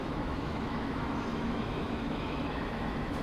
tokio, ueno station
inside the subway railway station. trains passing by and arriving, people passing by
international city scapes and social ambiences
23 July, 13:17